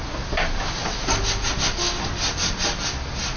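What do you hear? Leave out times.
Damp paper towel rubbing and scraping against the inside of a Cooks Essentials air fryer's basket chamber in repeated wiping strokes.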